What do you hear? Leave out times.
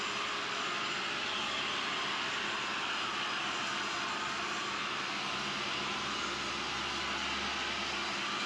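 Handheld electric polisher with a foam pad running steadily against a truck's painted steel hood, a continuous whirring hum as it polishes the paint.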